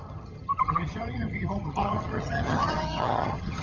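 A domestic tom turkey gobbling faintly, beginning about a second in.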